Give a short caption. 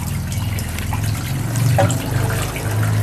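Hands scrubbing small potatoes in a plastic basin of water, with splashing and sloshing and the potatoes knocking together.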